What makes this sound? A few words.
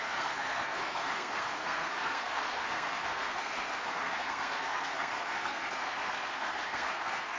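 crowd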